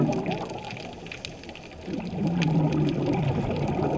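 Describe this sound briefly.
Scuba diver's exhaled bubbles bubbling out of the regulator, heard underwater.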